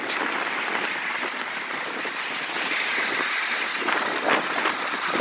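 Steady rushing outdoor noise of street traffic and a blustery wind, with a few faint ticks near the end.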